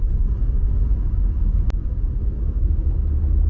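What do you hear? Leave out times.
Car driving on city roads.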